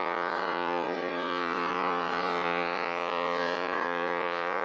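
Ship's horn sounding one steady, unbroken blast in greeting during the harbour parade.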